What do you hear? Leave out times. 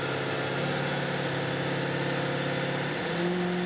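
2018 Camaro SS's 6.2-litre LT1 V8 running on a chassis dyno, breathing through long-tube headers, an X-pipe and the stock NPP exhaust.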